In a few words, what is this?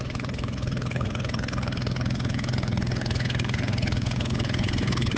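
truck engine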